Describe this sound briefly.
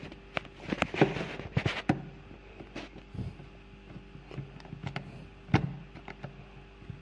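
Irregular clicks, taps and scrapes of fingers and a screwdriver on the plastic parts and wiring connector of a dishwasher's heater pump, working the temperature sensor loose, over a faint steady hum.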